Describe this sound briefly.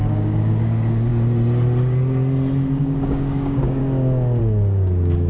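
Turbocharged Daihatsu Mira L500 race car's engine heard from inside the cabin, lapping at racing speed.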